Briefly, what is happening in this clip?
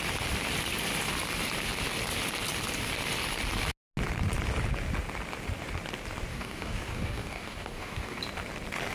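Steady rain falling and splashing on the ground.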